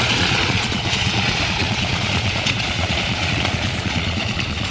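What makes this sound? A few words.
mud sloshing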